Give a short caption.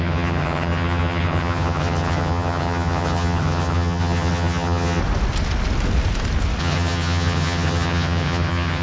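Cumbre Vieja volcano erupting as lava fountains from its vent: a steady, deep rumble with dense crackling.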